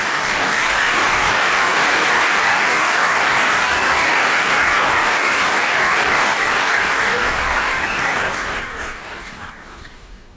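Audience applauding: the clapping swells within the first second, holds steady, then thins out near the end into scattered claps.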